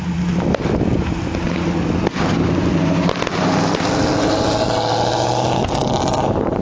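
Aerial fireworks shells bursting: several sharp bangs a second or so apart, with crackling through the middle. A steady engine hum runs underneath.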